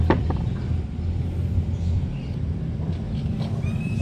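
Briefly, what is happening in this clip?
Small birds chirping: a few short calls.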